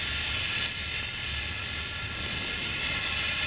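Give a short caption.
Steady rumbling rush of noise from a volcanic eruption's lava vents and steam, swelling briefly a few times.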